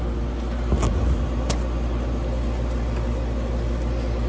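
Steady low hum of the opened USI combo vending machine running, with a couple of light clicks and knocks about a second in and again shortly after.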